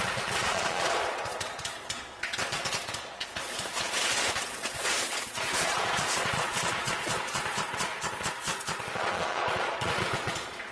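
Paintball markers firing in rapid volleys, many sharp pops a second, the bursts thinning and thickening as several players shoot at once.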